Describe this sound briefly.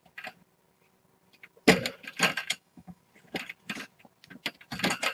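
Knocks, clicks and scrapes of handling close to the microphone as kittens scramble at it and a hand lifts one kitten.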